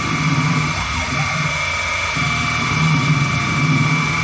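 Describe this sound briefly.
CNC milling machine spindle running with a steady high whine while an end mill cuts the valve-sleeve seats into an OS FS-40s model-engine cylinder head.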